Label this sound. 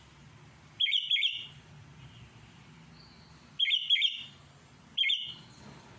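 bulbul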